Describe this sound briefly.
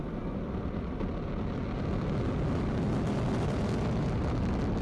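Long March 2C rocket lifting off.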